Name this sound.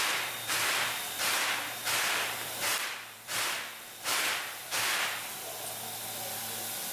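steam locomotive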